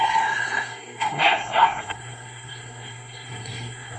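A dog's short whine at the start, then two quick barks about one and a half seconds in.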